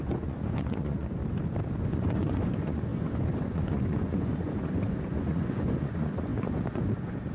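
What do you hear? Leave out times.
Wind buffeting the microphone of a camera on a moving motorcycle: a loud, steady low rush.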